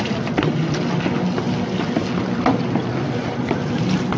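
Steady hum of a large, near-empty hockey arena, with a few sharp knocks cutting through it.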